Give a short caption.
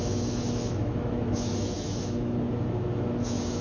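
Gravity-feed compressed-air spray gun hissing as it sprays clear coat onto a car's side panels.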